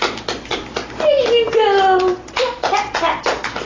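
Hands clapping in quick, irregular claps, with a high, drawn-out voice falling in pitch about a second in.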